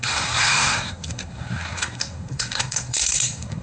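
Handling of a cordless drill with a metal eye hook set in its chuck: a short rustle, scattered light metallic clicks, and a quick run of louder clicks about three seconds in. The drill motor is not running.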